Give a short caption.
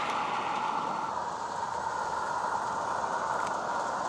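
Gas-fired live-steam garden-railway locomotive, an Accucraft Edrig 0-4-0, hissing steadily.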